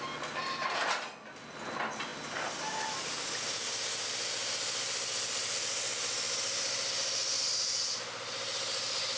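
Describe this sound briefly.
Train sounds around a 1904 ALCO 2-8-0 steam locomotive: a steady low mechanical hum.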